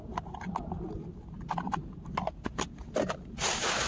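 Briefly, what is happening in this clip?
Scattered sharp clicks and knocks of small objects being handled.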